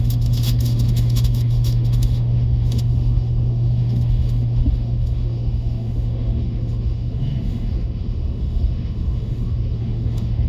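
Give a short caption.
Car engine running steadily, heard from inside the cabin as a low, even drone.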